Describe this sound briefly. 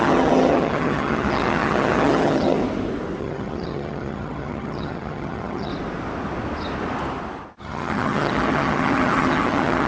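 A Tosaden streetcar running along a city street, heard from inside, with road traffic passing in a series of rising-and-fading swells of noise.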